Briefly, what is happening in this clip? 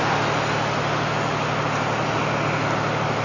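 Steady low machinery hum.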